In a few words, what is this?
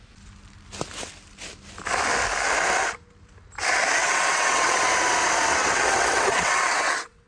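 chainsaw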